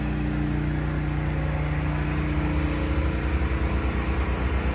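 Soft wash rig's pump running steadily while sodium hypochlorite mix is sprayed through a multi-nozzle wand. About three seconds in, one low tone drops out and a low, even pulsing takes over.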